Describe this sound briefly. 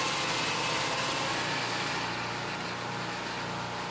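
Peterson Automated Swingblade Mill running: its engine hums steadily while the circular saw blade spins and cuts a board along a log.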